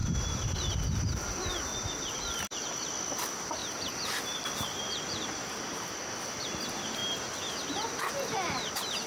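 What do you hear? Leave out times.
Rural outdoor ambience.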